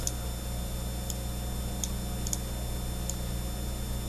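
Several faint computer mouse clicks at irregular intervals, some in quick pairs, over a steady low hum.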